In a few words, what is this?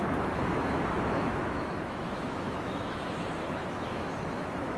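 forest ambience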